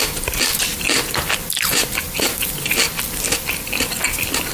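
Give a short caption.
Close-miked crunchy chewing and biting of crisp salad lettuce, a dense run of sharp crunches with wet mouth sounds.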